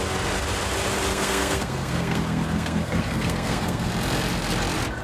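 Polaris RZR Pro R side-by-side's four-cylinder engine running under way on pavement, heard from inside the open cab with wind and road noise; the engine note drops to a lower pitch about one and a half seconds in.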